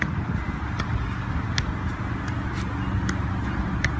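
A football on a tether cord being struck by foot: several sharp taps, roughly one a second, over a steady low rumble.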